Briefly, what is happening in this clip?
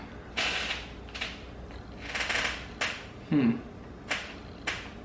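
Close-up chewing of a bite of almond pretzel dipped in glaze.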